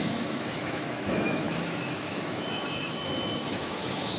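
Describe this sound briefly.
630-ton servo-hydraulic press running, heard as a loud, steady machinery noise.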